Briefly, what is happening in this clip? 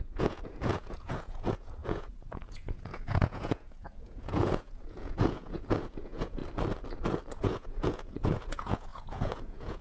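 Close-miked biting and chewing of a frozen layered ice bar dusted with matcha powder: a dense, continuous run of crisp crunches as the ice breaks between the teeth.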